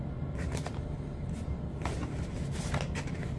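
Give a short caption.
Rustling and sliding of a clear plastic record sleeve as a vinyl picture-disc LP is handled, in several short swishes.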